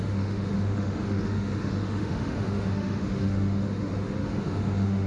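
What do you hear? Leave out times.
An engine running steadily at an even speed, a constant low drone.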